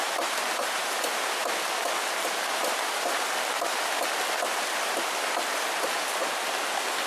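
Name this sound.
adze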